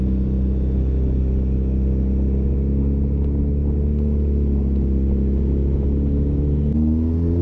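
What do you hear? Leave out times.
Suzuki Hayabusa's inline-four engine running at steady revs while riding through traffic.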